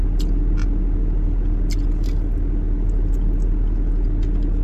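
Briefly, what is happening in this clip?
Steady low hum of a parked car running, heard inside the cabin. Scattered small clicks, scrapes and rustles from a plastic fork and a cardboard food box as someone eats.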